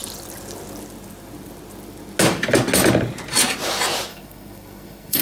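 Kitchen utensils and dishes being handled: near silence for about two seconds, then a run of sharp knocks and clatters, and another clatter near the end.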